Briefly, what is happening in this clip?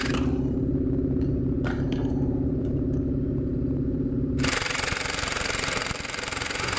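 Handheld jackhammer chiselling very hard concrete on a rebar-studded bridge column, a loud steady rattle.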